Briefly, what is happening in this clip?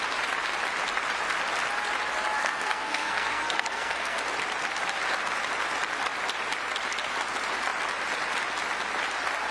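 A concert hall audience applauding steadily as an orchestral performance ends.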